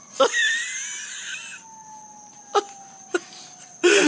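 Distant siren, a single faint tone sliding slowly down in pitch. Early on a sharp knock is followed by a noisy rasp lasting about a second and a half, then two light clicks.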